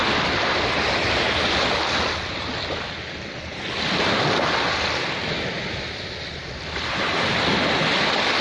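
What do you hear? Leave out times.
Small waves breaking and washing up a sandy beach.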